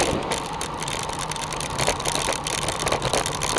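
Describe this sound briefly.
Road bikes rolling in a group on asphalt, heard from a bike-mounted camera: a steady rush of wind and tyre noise with a faint steady hum, broken by a few short knocks or rattles.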